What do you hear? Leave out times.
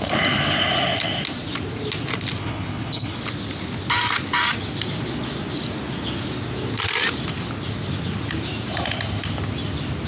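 Canon EOS 5 film SLR being operated: light clicks of its dials and buttons.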